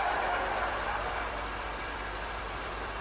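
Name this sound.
crowd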